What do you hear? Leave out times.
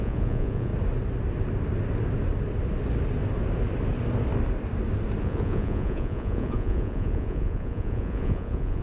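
Wind buffeting the microphone of a hood-mounted GoPro at freeway speed, mixed with road and tyre noise: a steady, loud low rumble.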